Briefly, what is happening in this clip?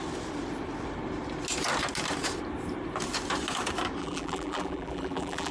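Clear plastic clamshell takeaway container being handled, its lid pressed and shut, giving crackling clicks in several short bursts.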